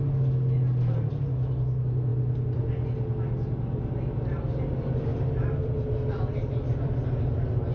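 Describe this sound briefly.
Cummins ISL diesel engine of a 2008 New Flyer D35LF transit bus heard from inside the cabin, very rumbly, pulling away and cruising, its pitch rising and falling as the Allison automatic works through the gears.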